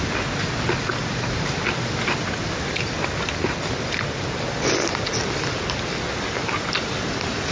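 Eating sounds of grilled chicken being pulled apart, bitten and chewed: scattered small clicks and crunches over a steady hiss, with a louder burst about four and a half seconds in.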